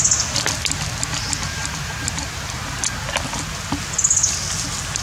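A few sharp crackles of dry leaf litter as macaques shift on the ground, over a steady low rumble, with two short high-pitched chirps, one near the start and one about four seconds in.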